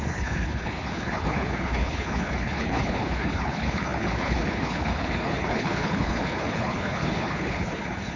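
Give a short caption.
Gypsum board production line running: the steady rumble and clatter of roller conveyors carrying plasterboard.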